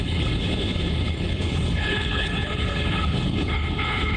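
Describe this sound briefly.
Motorcycle engines rumbling steadily, with horns tooted in short blasts in several clusters.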